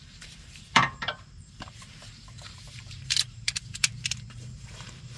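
Metal hand tools clinking: a ratchet with socket and extension being handled and worked on a bolt, in scattered light metallic clicks, over a low steady hum that grows a little louder partway through.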